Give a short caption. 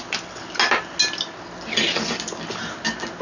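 Eating at the table: chopsticks and a fork clicking against bowls and plates, with several short, wet slurps of noodles.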